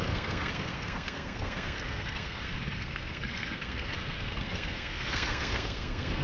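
Specialized Stumpjumper mountain bike rolling fast down a dirt trail: tyres running over the ground with scattered rattles and clicks from the bike, under heavy wind noise on the microphone. The noise swells a little before the end.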